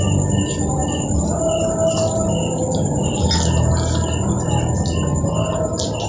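Crickets chirping in the background: a steady high ringing note with a soft chirp repeating a few times a second. A few faint clicks and smacks of eating by hand sound over it.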